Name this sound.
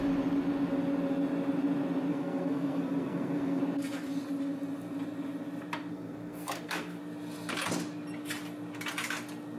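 sound effect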